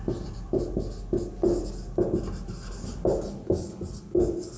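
Marker pen writing on a whiteboard: about a dozen short, irregularly spaced strokes and taps as letters are written out.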